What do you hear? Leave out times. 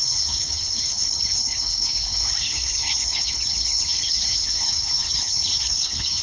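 Steady, high-pitched chorus of insects.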